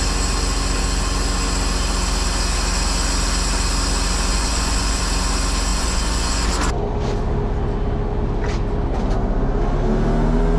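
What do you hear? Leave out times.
Truck engine running steadily to power the loader crane's hydraulics, with a steady whine over the engine.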